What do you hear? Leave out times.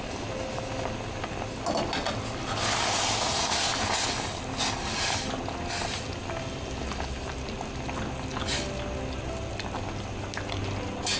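Broth and beef marinade juices boiling hard in a stainless steel saucepan, a steady bubbling; the boil drives off the alcohol of the wine in the marinade.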